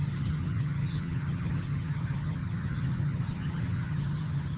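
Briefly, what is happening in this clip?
Insects chirping in a steady chorus.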